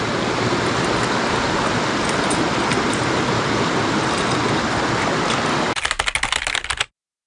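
Mountain stream water rushing steadily. About five and a half seconds in there is a quick run of rapid clicks lasting about a second, then the sound cuts off abruptly.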